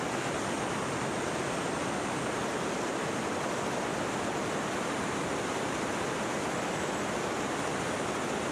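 Steady rush of airflow noise from a microlight in flight: an even hiss with no clear engine note or change.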